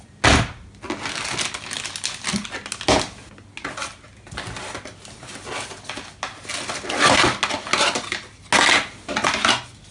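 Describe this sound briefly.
Camera box and its packaging being handled and unpacked: cardboard and plastic wrapping rustling and crinkling in irregular spells.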